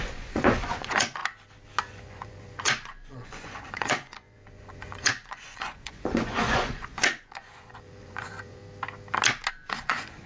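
A series of about six sharp clicks, a second or two apart, as the momentary start/stop push-button switch and the CJX2 contactor it controls are operated. There is a faint steady hum between some of the clicks.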